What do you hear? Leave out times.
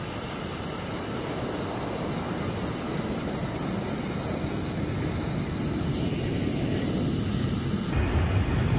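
Turbofan engines of heavy military jets at takeoff power.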